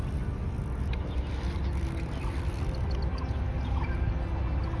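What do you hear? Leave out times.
Outdoor ambience: a steady low rumble with faint, scattered short chirps in the distance.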